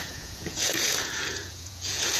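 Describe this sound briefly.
Slow, careful footsteps on dry leaf litter.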